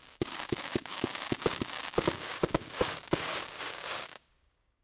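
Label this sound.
firework cake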